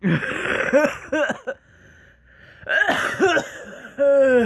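A person screaming and yelling raspily, in three loud bursts with short pauses between.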